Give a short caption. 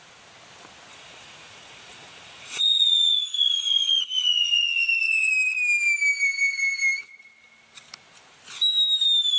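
A 1985 Höllenfeuerrad mit Pfiff whistling firework wheel spinning.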